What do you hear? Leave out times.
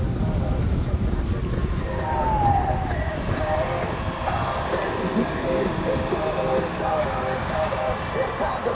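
Wind buffeting the microphone of a camera moving along a city street with a bicycle, with a low road rumble underneath.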